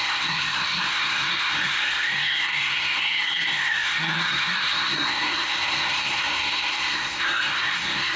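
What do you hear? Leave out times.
Small toy RC helicopter's electric motor and rotor whirring in flight, a steady buzzy whine.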